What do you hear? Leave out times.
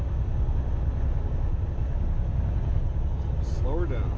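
Semi truck's diesel engine held back by its engine brake at a medium setting while coasting downhill in ninth gear: a steady low drone heard inside the cab.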